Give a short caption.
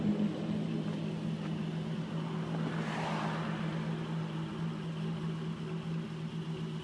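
Dodge Viper's V10 engine idling steadily while the car is driven slowly down a car-carrier's ramp.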